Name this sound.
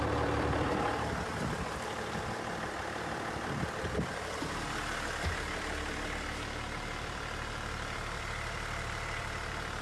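diesel engine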